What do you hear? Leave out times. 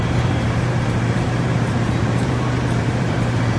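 City street ambience: steady road traffic noise with a constant low hum.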